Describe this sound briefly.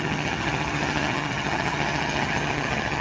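Two-wheel power tiller's single-cylinder diesel engine running steadily under load as its cage wheels churn through deep paddy mud.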